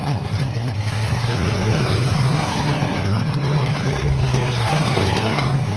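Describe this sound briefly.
Several semi-stock demolition derby cars' engines running hard together, revving up and down in loud, overlapping waves.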